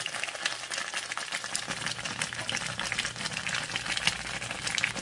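Shiro wot bubbling softly in a hot black clay pot: faint, irregular small pops and ticks from the simmering stew.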